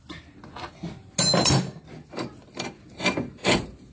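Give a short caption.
Spanners working the rusty steel linkage of a tractor rotavator's rear flap: irregular metal scraping, clicks and knocks as a nut is turned and parts are handled.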